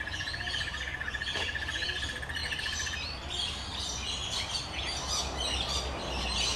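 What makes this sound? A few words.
birds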